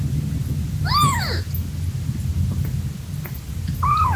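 Newborn kittens mewing faintly: three short, high cries that each rise and fall, near the start, about a second in, and near the end.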